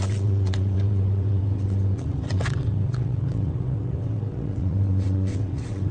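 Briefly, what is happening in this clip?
Gray squirrel cracking and chewing seeds at a feeder: scattered sharp crunches and clicks, over a steady low hum.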